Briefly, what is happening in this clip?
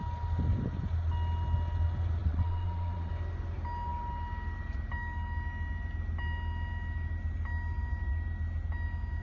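1990 BMW 325i's dashboard warning chime beeping over and over at one steady pitch while the driver's door stands open. Under it is a steady low hum from the car's idling engine.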